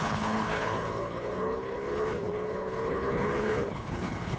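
Ducati Panigale V2's twin-cylinder engine running hard, its pitch falling, then catching and climbing again about halfway through before cutting off abruptly near the end. Wind noise rushes over the microphone throughout.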